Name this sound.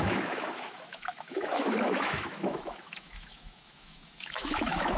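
canoe paddle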